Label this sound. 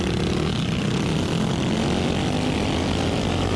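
mini bike engine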